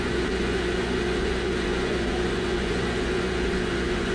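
Steady machine hum: a constant pitched drone over an even low noise.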